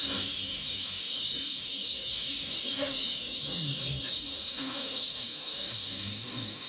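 Steady, high-pitched drone of a forest insect chorus, unchanging throughout.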